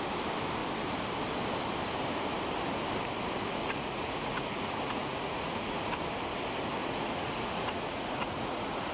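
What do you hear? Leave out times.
Mitarai Falls, a three-tiered waterfall about 25 m high, pouring into a gorge: a steady, loud rush of falling water.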